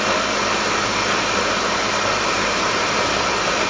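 Countertop blender motor running steadily on low speed, blending basil pesto while olive oil is streamed in.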